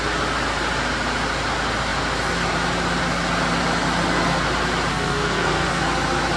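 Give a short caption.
Kubota M5-111D tractor's four-cylinder turbo diesel engine running steadily while the tractor manoeuvres and works its front loader.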